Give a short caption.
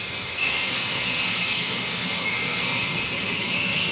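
Aermacchi MB-339 jet trainers taxiing, their Rolls-Royce Viper turbojets giving a loud, high whine over a steady rumble. The whine rises in pitch, drops, and jumps up again several times.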